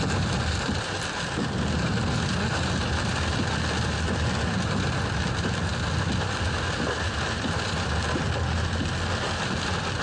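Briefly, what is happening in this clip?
Torrential rain drumming on a car's roof and windshield, heard from inside the cabin as a dense patter of drops, over a steady low rumble of the car driving through the wet road.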